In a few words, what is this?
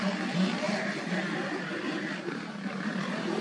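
dirt bike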